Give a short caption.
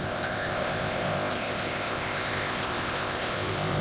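Mercedes-Benz S-Class sedan's engine running steadily.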